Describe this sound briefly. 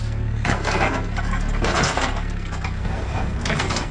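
John Deere mini excavator's diesel engine running steadily, with irregular scraping and clunking of digging through rocky dirt by bucket and shovel.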